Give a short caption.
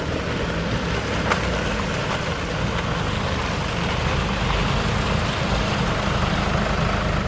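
A convoy of Jeeps and other 4x4 off-road vehicles driving slowly along a muddy dirt track: a steady rumble of engines with tyre and wind noise, getting slightly louder as they approach.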